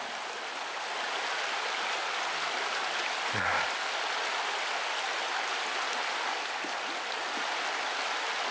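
Steady rushing of water over a shallow river riffle, an even hiss. A brief louder sound comes about three and a half seconds in.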